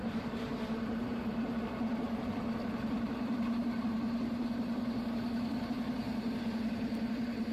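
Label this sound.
diesel locomotive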